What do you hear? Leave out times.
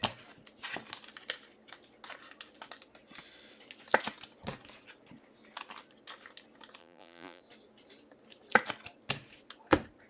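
Football trading card packs being torn open by hand and their foil wrappers crinkled as the cards are handled.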